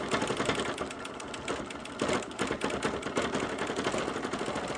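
Bernina Q20 sit-down longarm quilting machine stitching, its needle running in rapid, even strokes while the quilt is moved by hand for free-motion quilting.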